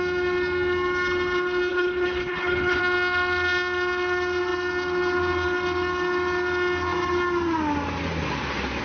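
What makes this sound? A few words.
train horn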